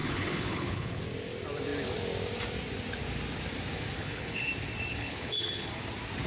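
Road traffic passing on a wet road: a steady low rumble of cars and their tyres.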